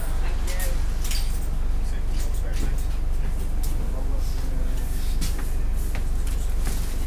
High St, Malton, UK - 843 bus to Scarborough ...
843 bus to Scarborough ... the 07:21 ... travelling through Seamer ... Crossgates ... walk into the towncentre ... lavalier mics clipped to hat ... all sorts of background noises ... voices etc ... recordists curse ... initially forgot to press record ...